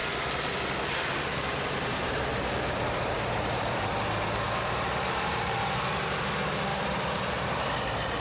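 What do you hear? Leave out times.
Engines of antique farm tractors running as the tractors drive past one after another in a line.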